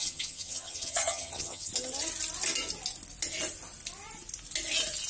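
Rohu fish steaks sizzling in hot oil in an aluminium karahi while a metal spatula turns them and scrapes across the pan in several sharp strokes, about a second apart.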